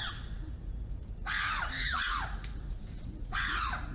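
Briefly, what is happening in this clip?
Chimpanzees screaming.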